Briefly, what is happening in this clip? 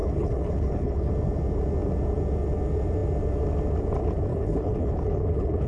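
Steady rush of wind buffeting a GoPro's microphone while riding a bicycle, heavy in the low end and unchanging, with a faint steady hum of tones beneath it.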